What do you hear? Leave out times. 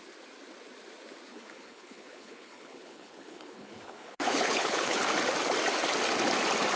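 Small stream's running water.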